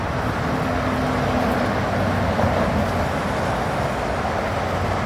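Steady road traffic: cars passing on a nearby street, a continuous wash of tyre noise with low engine hum that swells and fades slightly.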